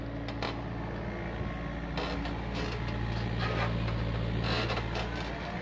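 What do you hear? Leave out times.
Komatsu PC45 mini excavator's diesel engine running steadily as the arm and bucket work, its note shifting a little as the load changes, with scattered knocks and scrapes from the bucket digging into soil.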